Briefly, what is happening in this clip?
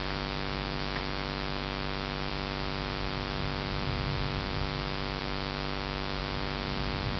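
Steady electrical hum, a stack of many even tones that does not change.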